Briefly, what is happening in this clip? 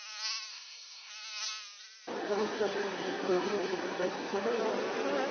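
A flock of flamingos calling with repeated short honks.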